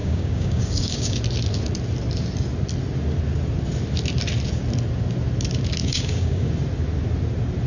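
Soft, intermittent rustling and crackling of thin Bible pages being handled and leafed through, a few short bursts with a small crackle about a second in and another about six seconds in, over a steady low room hum.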